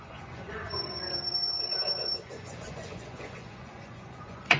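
Resistance spot welder gun firing a weld: a buzz with a steady high-pitched tone for about a second and a half, starting about a second in. A single sharp clack near the end.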